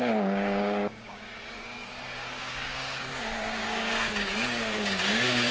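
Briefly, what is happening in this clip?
Small hatchback race car's engine revving hard, its pitch rising and falling over and over with the gear changes and lifts through the slalom gates.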